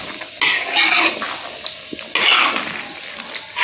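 A metal spatula scraping and stirring thick beef rendang in a steel wok, in three long scraping strokes about a second and a half apart.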